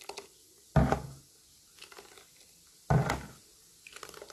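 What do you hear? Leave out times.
A ladle stirring a thin yogurt-and-herb drink in a stainless steel bowl, lifting the liquid and letting it fall back.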